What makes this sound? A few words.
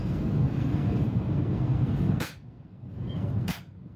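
machine hum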